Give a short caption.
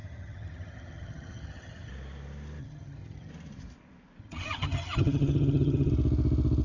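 Quad bike engine running loud.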